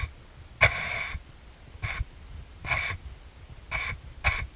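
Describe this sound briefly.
A stiff paintbrush scraping across a wooden panel in short, uneven strokes, streaking on a thin, watered-down paint wash.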